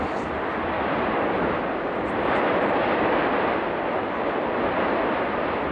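Cumbre Vieja volcano erupting: a steady roar from the lava fountain, swelling louder about two and a half seconds in.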